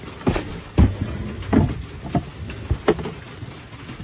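Knocks and thumps, about five in three seconds, as a cooler is moved and set back down onto its raised platform.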